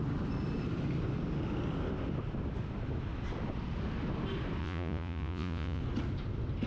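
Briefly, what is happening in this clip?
Yamaha motor scooter running as it is ridden through traffic, its engine pitch rising and falling with the throttle under steady road and wind noise on a helmet-mounted microphone.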